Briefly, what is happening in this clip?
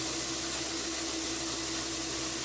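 Belt grinder and shop fans running with a steady whir and hum, while a Kydex piece is pressed against the sanding belt now and then for shaping.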